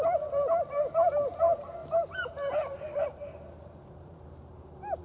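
A pack of beagles baying on a rabbit's trail: quick, overlapping yelping calls that rise and fall in pitch. The calls stop a little past halfway, with one lone call near the end.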